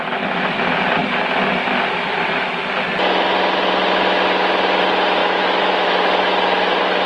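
A light aircraft's engine and propeller heard from inside the cockpit, building to takeoff power for a touch-and-go. About three seconds in it settles into a steady, evenly pitched drone at climb power.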